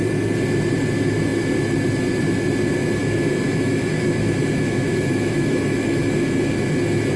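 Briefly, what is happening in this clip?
Rear-mounted Pratt & Whitney JT8D turbofans of a McDonnell Douglas MD-83 heard from inside the cabin while taxiing: a steady rumble with a thin high whine.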